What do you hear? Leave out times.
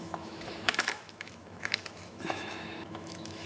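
Garlic cloves crushed under the flat of a steel cleaver pressed down by hand on a cutting board.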